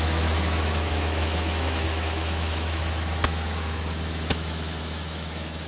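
Cessna 152's four-cylinder Lycoming engine and propeller droning steadily in cruise, heard inside the cabin with wind rush over the airframe. Two sharp clicks about a second apart, and the drone gets gradually quieter near the end.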